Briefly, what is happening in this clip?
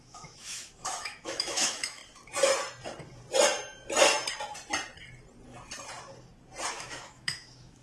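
Steel spoon stirring syrupy pieces of candied watermelon rind in a small glass bowl, clinking and scraping against the glass in uneven strokes.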